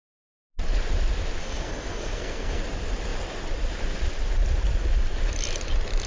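Wind buffeting the microphone over waves washing against jetty rocks, starting abruptly about half a second in after a moment of silence. A few faint ticks near the end.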